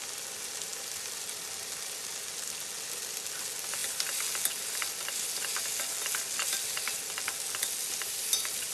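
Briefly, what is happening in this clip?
Sliced onion and green chillies sizzling in a nonstick wok, stirred with a wooden spatula that makes scattered clicks and scrapes.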